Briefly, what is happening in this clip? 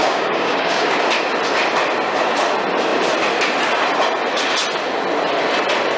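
New York City subway train running past alongside the platform, a loud steady rumble with repeated clacks of its wheels over the rail joints.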